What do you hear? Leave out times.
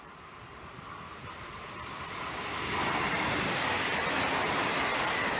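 Passenger train running through a station at speed without stopping.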